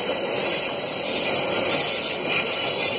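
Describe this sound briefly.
Freight train's steel ore wagons rolling past close by: a steady rumble of wheels on the rails, with high, wavering steel-on-steel squeals that rise and fade as the wagons go by on the curve.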